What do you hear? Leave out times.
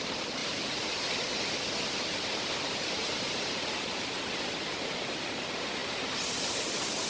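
Pailón del Diablo waterfall, a large cascade of heavy water falling in a steady, unbroken rush.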